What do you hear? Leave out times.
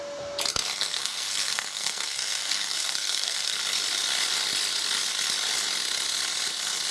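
MIG welding arc on 4 mm aluminium plate, fed with 1 mm wire from a spool gun on an R-Tech MIG180 inverter welder at about 128 amps.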